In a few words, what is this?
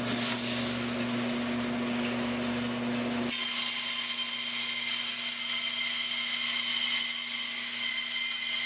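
band saw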